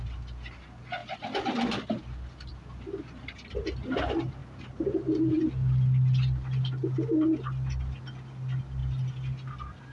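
Pakistani flying pigeons cooing in their loft: several short, low coos, with a brief rustle about a second in and a few small clicks over a steady low hum.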